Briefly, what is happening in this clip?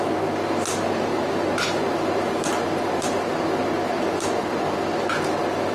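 Kitchen scissors snipping oily sun-dried tomatoes into small pieces: a short, sharp click at each cut, about fifteen snips at an uneven pace, over a low steady hum.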